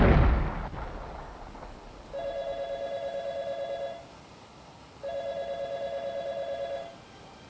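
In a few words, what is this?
mobile phone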